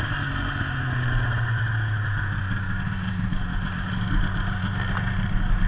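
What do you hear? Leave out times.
Polaris XLT snowmobile's two-stroke engine running at low speed.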